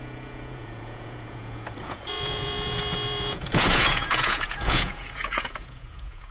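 Car horn sounding for about a second, then a loud crash about three seconds in as the car hits the SUV crossing in front, followed by several more bangs and scraping as it leaves the road into deep snow. Steady low road and engine hum underneath before the horn.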